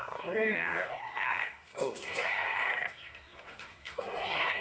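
Amazon parrot making a string of vocal noises: about five separate calls, each rising and falling in pitch.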